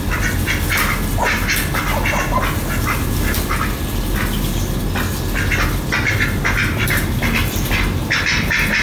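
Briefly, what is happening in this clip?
Domestic ducks quacking.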